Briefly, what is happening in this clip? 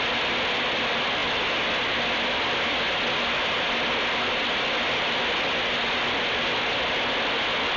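A maize flour milling plant running: roller mills and their electric motors make a steady, loud machine noise that holds even throughout.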